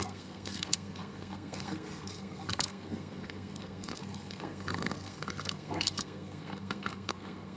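Siberian husky mother licking and nibbling her newborn puppy clean: irregular wet smacks and clicks of her tongue and mouth.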